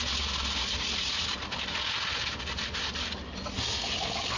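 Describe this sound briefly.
Dishes washed by hand in a stainless steel sink: a soapy plastic container and a pot are scrubbed with the hands, with knocks of the dishes against each other and the sink.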